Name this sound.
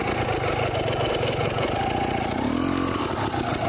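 dirt bike engine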